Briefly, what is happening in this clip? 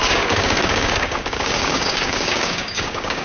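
A gunfight.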